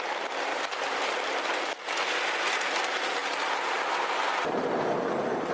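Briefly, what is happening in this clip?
Steady rolling noise of a 12-inch gauge ride-on miniature train, heard from aboard as it runs along its track.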